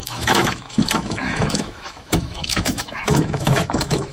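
Irregular knocks and thumps on an aluminium boat as live catfish are handled on the hull floor and put into a bucket, the fish knocking against the metal.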